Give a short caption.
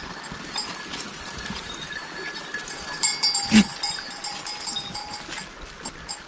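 A herd of goats moving and feeding over loose stones, with livestock bells clinking and ringing and many small clicks.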